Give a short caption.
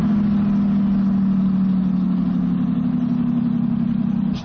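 Diesel pickup engine and exhaust under way with the exhaust brake switched on, heard from inside the cab.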